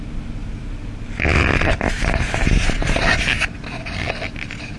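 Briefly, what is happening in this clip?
Car cabin noise while driving: a steady low engine and road hum.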